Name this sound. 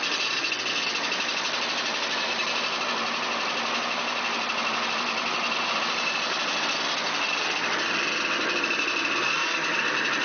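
snowmobile engine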